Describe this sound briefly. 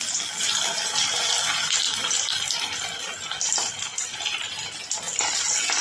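Half-boiled, flattened baby potatoes deep-frying in hot oil.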